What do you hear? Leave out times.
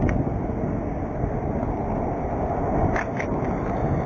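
Steady wind rush on the camera microphone and tyre rumble from a BMX bike rolling over asphalt.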